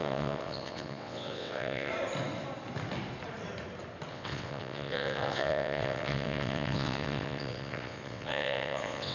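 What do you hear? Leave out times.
Indoor futsal play in a large hall: players shouting to each other while the ball is kicked and thuds on the wooden floor, all with the hall's echo.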